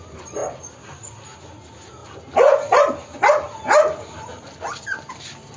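A dog barking: one faint bark, then four loud barks about half a second apart, a little under two and a half seconds in.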